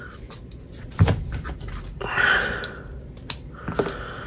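Small clicks and taps of metal driver bits and a folding knife being handled on a tabletop, with a heavier knock about a second in. Soft breathy hissing comes twice, the stronger one about halfway through.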